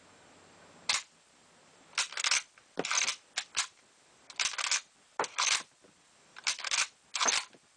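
Mosin-Nagant bolt action being worked by hand to chamber cartridges from the magazine: repeated short metallic clacks and slides as the bolt handle is lifted, drawn back, pushed forward and turned down, in about nine quick bursts. The extractor has been polished to ease it over the cartridge rims, and the bolt runs fairly smoothly.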